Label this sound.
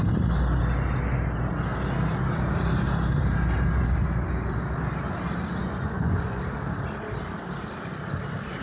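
traffic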